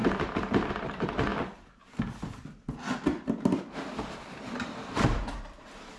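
Cardboard boxes scraping and rustling against each other as an inner box is slid out of a snug outer box, with scattered knocks, then one low thump near the end as cardboard bumps the counter.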